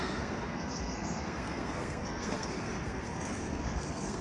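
Steady rushing outdoor noise with a few faint, brief bird chirps.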